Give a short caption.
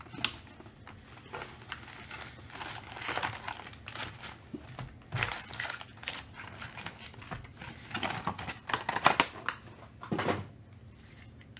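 Foil hobby packs of Panini Donruss Optic basketball cards being torn open and crinkled by hand, in repeated bursts of tearing and rustling with quieter gaps between.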